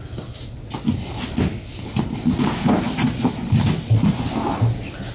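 Grappling on foam mats: bodies and gi fabric scuffing and thumping as a knee tap takedown is driven through. There is a sharp impact about one and a half seconds in, then a run of smaller thuds and scuffs.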